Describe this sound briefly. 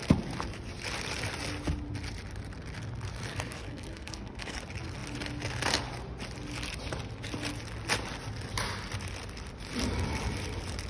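Plastic shipping bags crinkling and rustling in irregular bursts as they are handled and opened.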